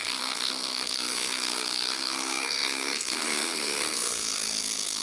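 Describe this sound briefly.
A man imitating a long, continuous fart with his mouth: one unbroken buzzing raspberry blown through pursed lips, wavering in pitch.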